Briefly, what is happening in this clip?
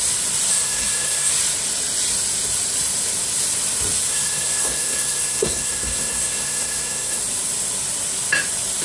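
Carrots, red bell pepper and green chili sizzling in olive oil over high heat: a steady frying hiss.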